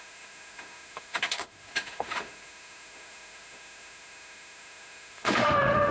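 A few sharp metallic clacks as a rifle is worked and tapped in its bench fixture, then one sudden loud proof-firing gunshot from the enclosed proof station near the end, ringing on as it dies away.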